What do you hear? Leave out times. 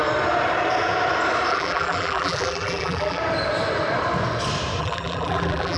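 Basketball game echoing in a large gym: a basketball bouncing on the hardwood court over a steady, reverberant hall din.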